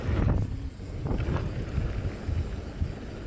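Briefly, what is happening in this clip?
Wind buffeting the microphone of a mountain bike riding a trail, over a constant rattle and clatter of the bike on rough ground.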